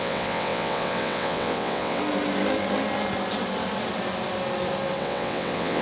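DJI F550 hexacopter's six electric motors and propellers running while it hovers in GPS hold: a steady whirring buzz of several tones. Some of the tones rise a little near the end as the motor speeds change.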